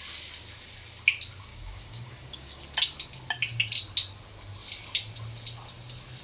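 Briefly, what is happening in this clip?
Battered rambutan fritters deep-frying in a wok of hot oil: scattered crackles and pops from the oil over a faint low hum.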